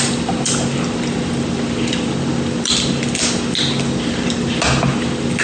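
Cooked crab-leg shells being cracked and snapped apart by hand, a series of short, sharp cracks, with wet squishing and chewing between them.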